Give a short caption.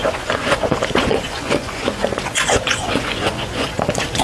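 Close-miked chewing of watermelon, with small wet mouth clicks.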